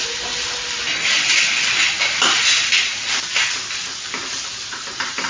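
Sliced ivy gourd (tondekai), onions and green chillies sizzling in oil in a frying pan, stirred with a spoon that scrapes and clicks against the pan now and then.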